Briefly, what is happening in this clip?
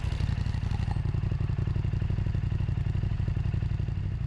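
KTM 890 Adventure's parallel-twin engine heard through an Akrapovic slip-on silencer, close to the muffler. It runs steadily at low revs.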